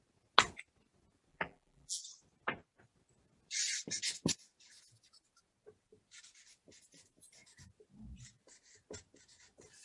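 Writing on paper: faint, short scratching strokes in quick succession, with scattered clicks and a louder rustle of paper about three and a half seconds in.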